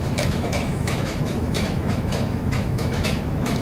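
Light, uneven ticking clicks, about three a second, over a steady low room hum.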